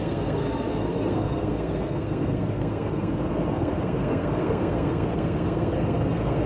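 Sikorsky S-64 Skycrane heavy-lift helicopter hovering with its lift frame slung below, a steady rotor and turbine noise that grows a little louder in the second half.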